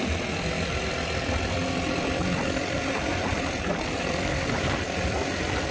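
Dune buggy engine running steadily as the buggy is driven along, with a continuous rush of driving noise.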